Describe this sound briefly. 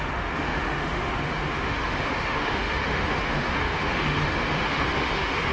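JR 223 series electric train approaching on elevated track.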